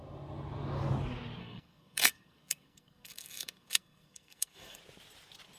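Car noise swells for about two seconds and cuts off abruptly. Then a Konica 35 mm film SLR fires with a sharp shutter click, followed by a short rasping ratchet and a few more small clicks as the camera is wound on and handled.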